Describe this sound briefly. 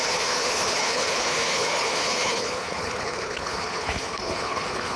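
G-scale model train running around the track: a steady mechanical running noise of the model MTH GE Dash 8-40C diesel with its onboard engine-sound system, and the cars rolling on the rails.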